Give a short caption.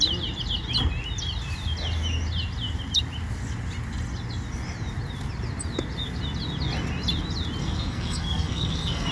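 Caged finches singing: a fast, continuous run of high chirping notes, each sliding downward.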